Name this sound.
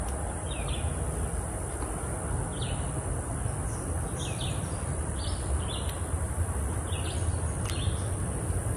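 bird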